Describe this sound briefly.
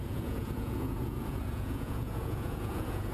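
Single-engine light aircraft's piston engine and propeller running at low power as the plane rolls out on the runway after touchdown, heard as a loud, steady cabin rumble.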